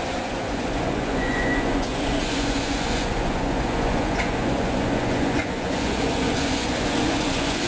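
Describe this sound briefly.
Trolleybuses running on a wet city street: a steady mix of electric drive hum and tyre noise.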